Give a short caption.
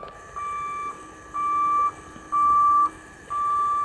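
Level-crossing warning alarm beeping.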